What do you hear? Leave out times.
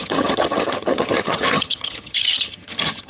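Snap-off utility knife blade slitting and tearing through a plastic courier mailer, with the plastic crinkling as it is held and pulled open.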